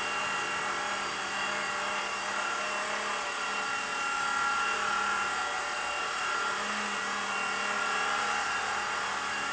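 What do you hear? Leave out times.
Blade 120 SR micro RC helicopter in flight: its small electric main and tail-rotor motors give a steady whine over the rotor buzz, the pitch wavering slightly as it hovers and manoeuvres.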